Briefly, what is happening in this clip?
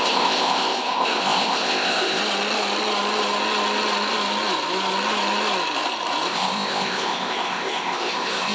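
ORPAT electric mixer grinder running steadily, its motor spinning a stainless-steel jar of ginger, garlic and water into a paste.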